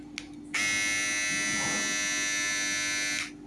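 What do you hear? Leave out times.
Xiaomi Mi beard trimmer switched on with a click of its power button.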